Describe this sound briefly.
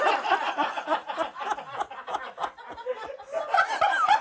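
A group of people laughing together, several voices overlapping throughout.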